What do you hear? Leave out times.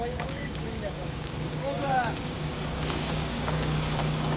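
Truck engines running steadily under indistinct voices, with several sharp bangs.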